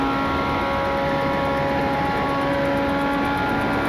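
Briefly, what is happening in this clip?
Honda CB650R's inline-four engine running through a full Akrapovic exhaust at high road speed, holding a steady note over loud wind rush.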